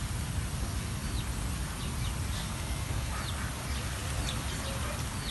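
Scattered short, high-pitched animal chirps, one every second or so, over a steady low rumble.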